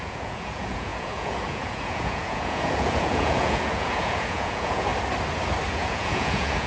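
Tejas Express passenger coaches running past at speed: a steady rush of wheels on rail and moving air.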